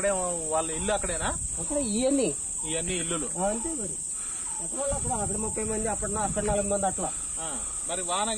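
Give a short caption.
Steady high-pitched drone of insects, unbroken under men talking.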